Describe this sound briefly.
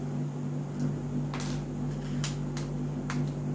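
Steady low mechanical hum with scattered light clicks and ticks as a screwdriver turns small screws out of an alarm padlock's shackle.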